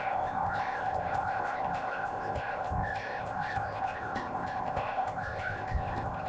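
A large flock of snow geese calling, a steady din of many overlapping honks.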